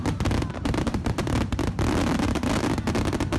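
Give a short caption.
Fireworks display.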